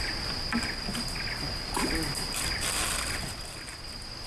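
Insects chirring in one steady high note, with a few light knocks and rustles about a second in and again two to three seconds in.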